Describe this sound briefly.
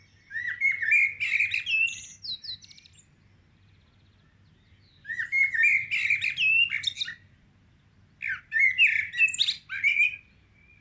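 Male common blackbird singing.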